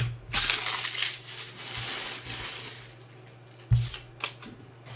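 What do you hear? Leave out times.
Crinkling of plastic card packaging as a freshly pulled trading card is handled and put away.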